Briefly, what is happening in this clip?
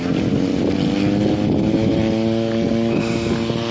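Scale model Colditz Cock glider's propeller motor running up for take-off.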